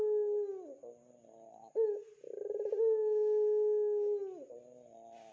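Domestic ringneck (Barbary) dove cooing: a long held coo that drops in pitch at its end and runs into a low rolling burble, then a short note and a second long coo with the same falling ending and burble.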